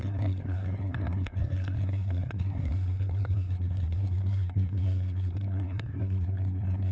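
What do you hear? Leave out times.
Steady, loud low rumble of wind and road vibration from a bicycle riding on wet pavement, picked up by a seat-post-mounted GoPro camera, with a few faint knocks from bumps in the path.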